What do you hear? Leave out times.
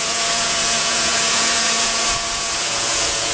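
Standing saddle-tank steam locomotive hissing steadily with escaping steam, over a steady hum of several tones.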